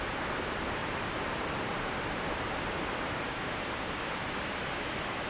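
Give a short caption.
Steady rush of propeller and airflow noise from a radio-controlled Maule model airplane in flight, picked up by the camera mounted on the plane's nose, with a faint steady motor whine underneath.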